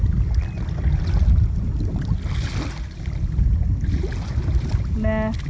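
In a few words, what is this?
kayak paddle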